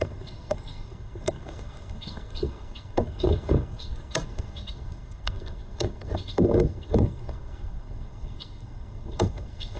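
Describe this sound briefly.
Plastic and metal parts of a YakAttack Double Header track mount and LockNLoad rod-holder bases being handled and fitted together.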